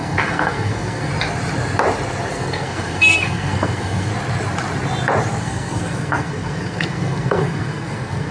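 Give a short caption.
Steady street traffic rumble.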